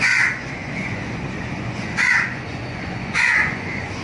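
A crow cawing three times: short, harsh, loud calls, the first just after the start, the second a little past two seconds in and the third about three and a half seconds in.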